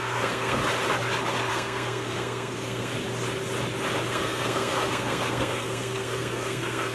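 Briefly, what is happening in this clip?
Dog grooming blower dryer running steadily, air rushing from its hose nozzle onto a wet dog's coat over a constant low motor hum.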